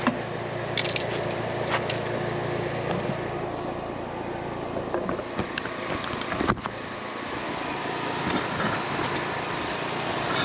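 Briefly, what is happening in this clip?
Metal hand tools and small parts clinking and tapping at an air conditioner condenser's open electrical panel, over a steady machine hum.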